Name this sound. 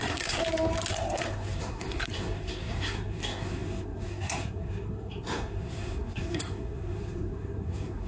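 kitchen utensils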